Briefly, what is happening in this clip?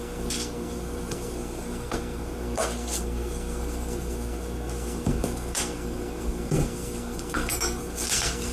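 A spoon clinking and scraping against a bowl while stirring potato salad: scattered sharp knocks and short swishes.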